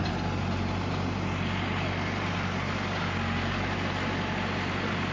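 Hidromek backhoe loader's diesel engine running steadily close by, a continuous low hum with no knocks or bangs.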